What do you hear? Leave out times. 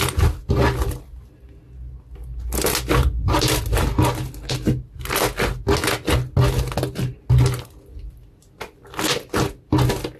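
Blue bead-filled slime being squished, poked and stretched by hand, giving quick runs of wet pops and crackles.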